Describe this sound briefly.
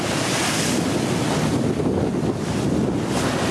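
Strong wind buffeting the microphone in gusts, over choppy river water washing and slapping.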